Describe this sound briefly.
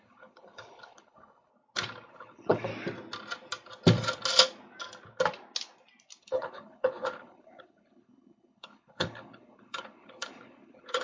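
Hands working a two-arm gooseneck LED spot light and its control box, with irregular clicks, taps and rustles as the flexible arms and their screw-on knobs are handled.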